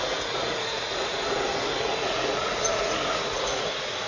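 Electric hand mixer running steadily, its beaters churning through thick squash muffin batter in a bowl, with one brief click about three seconds in.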